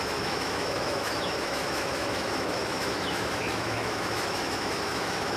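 Steady high-pitched insect trill, with a few short bird chirps now and then over a general outdoor hum.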